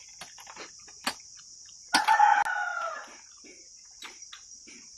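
A rooster crows once, about two seconds in, a call of about a second that falls slightly in pitch. Under it runs a steady chorus of crickets, with scattered faint clicks.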